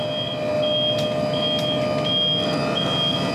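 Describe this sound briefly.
Powered tender garage hatch on a Galeon 510 Sky yacht opening.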